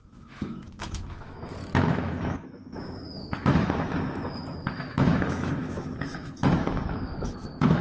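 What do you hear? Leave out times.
Aerial fireworks going off.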